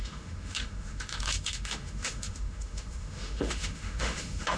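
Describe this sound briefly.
Scattered light rustling and sharp little clicks of handling as a disposable glove and a plastic basin are handled.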